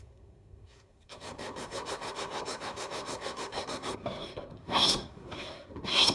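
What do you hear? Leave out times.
Hand bench plane being pushed along a board in repeated strokes.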